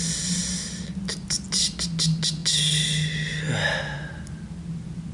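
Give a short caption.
A person breathing and sniffing close to the microphone.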